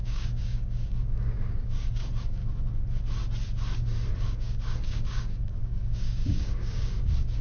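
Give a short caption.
Ballpoint pen scratching on paper in runs of quick, short sketching strokes with brief pauses between them, faint over a low steady hum.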